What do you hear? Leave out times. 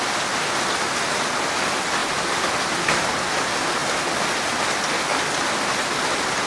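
Steady rain falling on open ground: a dense, even hiss of countless drops that holds constant.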